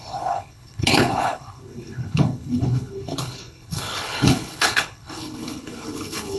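Kitchen handling noises: a few sharp knocks and clicks of a tin canister and its lid being handled and opened. The loudest are three quick clacks about four to four and a half seconds in.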